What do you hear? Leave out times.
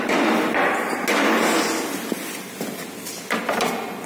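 Knocks and bangs of a refrigerator's doors and plastic compartment parts being handled.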